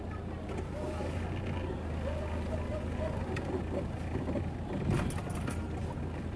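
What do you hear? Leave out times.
Low, steady hum of a vehicle engine running in slow, crawling traffic, with scattered voices of passersby in a busy street and an occasional knock.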